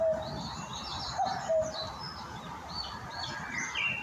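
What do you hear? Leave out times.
Birdsong.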